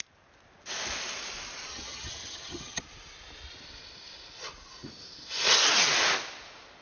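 Funke Saturn firework rocket launching from a rocket stand: a few clicks, then a sudden loud hiss about half a second in as the motor ignites, fading slowly as it climbs. About five and a half seconds in, a louder rushing hiss lasts roughly a second.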